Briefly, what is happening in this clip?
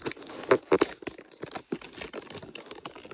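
A mailer envelope being torn open and crinkled by hand: irregular tearing and rustling of the wrapping.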